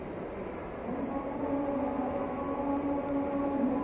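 Indoor shopping-mall ambience: a steady hum and murmur of a large hall, with faint steady tones coming in about a second in.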